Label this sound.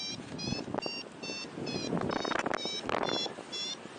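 variometer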